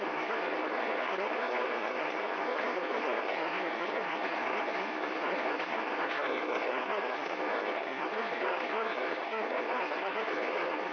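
Steady, loud cabin noise of a de Havilland Canada DHC-6 Twin Otter in flight: the even drone of its twin PT6A turboprop engines and propellers mixed with rushing airflow, heard from inside the passenger cabin.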